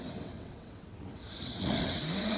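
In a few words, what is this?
dog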